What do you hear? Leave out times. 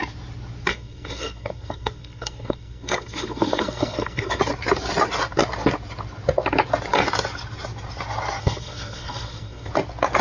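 Plastic parts of a 2191 upright vacuum cleaner being handled and forced together during reassembly: scattered clicks, knocks and rubbing as a part is worked into place.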